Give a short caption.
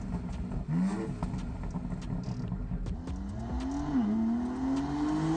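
2022 BMW X4 M Competition's twin-turbo straight-six revving in three short rising bursts.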